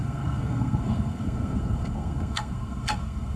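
Low handling noise as a battery pack of 18650 cells is turned over, with two sharp clicks about half a second apart a little under two and a half seconds in.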